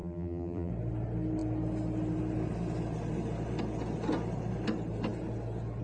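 John Deere 60G compact excavator's diesel engine running steadily under hydraulic load as the machine digs, with a few short knocks in the second half.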